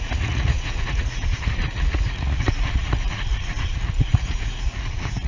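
Spinning fishing reel being wound in while a hooked fish is fought, with scattered clicks over a steady low rumble on the microphone.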